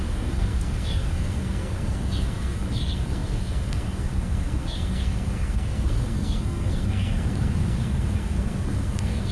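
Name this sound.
small birds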